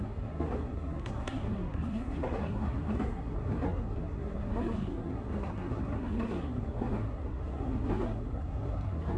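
Electric commuter train running along the track, heard from inside the driver's cab: a steady rumble with sharp clacks of the wheels over rail joints and points at irregular intervals.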